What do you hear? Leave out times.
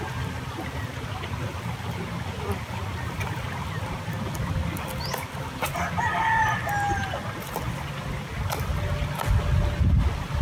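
A knife tapping a few times on a plastic cutting board as red onion and chili are sliced.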